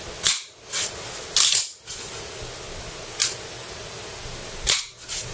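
Sharp metallic clicks from the trigger and hammer of a custom Tokyo Marui Hi-Capa gas blowback airsoft pistol as the trigger is pulled and let reset, a single click every one to two seconds. Near the end a quick run of clicks comes as the slide is worked by hand.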